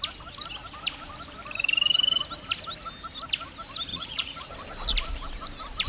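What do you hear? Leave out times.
Savannah wildlife ambience.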